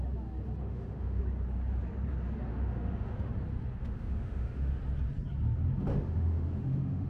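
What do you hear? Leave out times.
Busy town-centre street: a steady low rumble of road traffic with passers-by talking.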